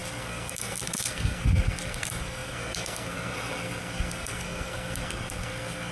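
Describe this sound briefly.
Crocheting by hand: scattered light clicks of long fingernails and a plastic crochet hook tapping together as the hook works through yarn.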